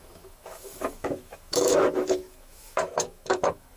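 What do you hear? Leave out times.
Irregular knocks, clicks and clatter of small wooden pieces being handled and set down by hand, with no power tool running; a few sharper knocks stand out.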